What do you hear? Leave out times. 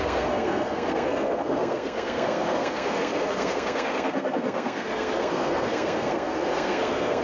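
VIA Rail's Canadian passenger train passing close by.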